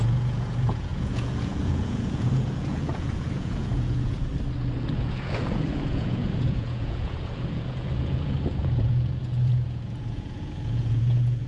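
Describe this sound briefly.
A Toyota LandCruiser 76 and an Isuzu MU-X, both diesel four-wheel drives, crawl through a shallow rocky creek crossing, their engines running at low revs with uneven swells. Water splashes around the tyres, with an occasional knock.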